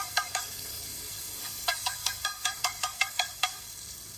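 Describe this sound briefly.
Tomato masala sizzling in oil on a flat metal tawa.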